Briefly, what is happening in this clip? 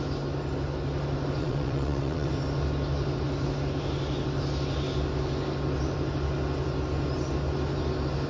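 Diesel locomotive engine running with a steady low drone as a train approaches.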